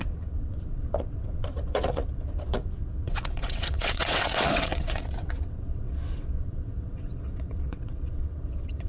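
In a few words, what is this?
card pack wrapper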